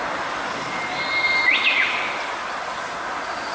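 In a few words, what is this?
bird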